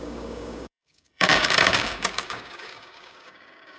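Coins dropping onto a hard surface: a quick cluster of sharp metallic clinks with high ringing about one and a half seconds in, a few more clinks after it, dying away over the next second or so. A short stretch of faint room tone comes first, cut off abruptly.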